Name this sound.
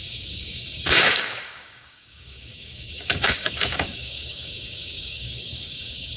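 rifle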